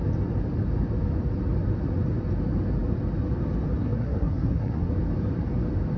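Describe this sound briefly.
Steady cabin noise of an Airbus A321 on final approach with landing gear and flaps extended: airflow rumble and its IAE V2533-A5 engines running, with a faint steady hum under it.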